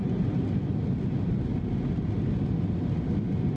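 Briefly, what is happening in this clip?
Airliner heard from inside the cabin on landing.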